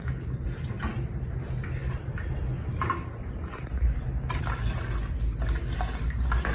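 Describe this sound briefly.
Water dripping irregularly in a bathroom: faint, scattered drops over a low steady rumble.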